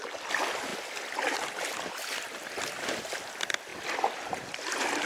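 Choppy lake water splashing and lapping against an inflatable kayak while it is paddled, with irregular splashes from the paddle blades dipping in.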